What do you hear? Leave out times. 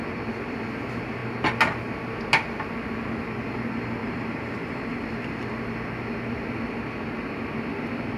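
Steady hum of kitchen machinery, such as ventilation or refrigeration, with a constant low tone.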